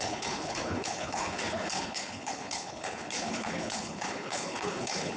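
A carriage horse's hooves clip-clopping on cobblestones at a walk, about three to four sharp strikes a second, over crowd chatter.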